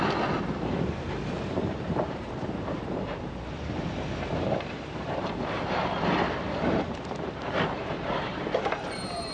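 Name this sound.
snowplow blade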